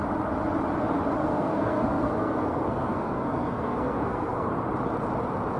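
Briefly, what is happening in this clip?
Boeing 777-200LR's twin GE90 turbofans on departure: a steady jet rumble that slowly fades as the airliner climbs away.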